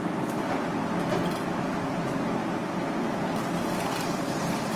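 Steady mechanical background hum with a faint steady tone, and a few faint clicks from a knife working along the fish's skin and backbone as a fillet is cut.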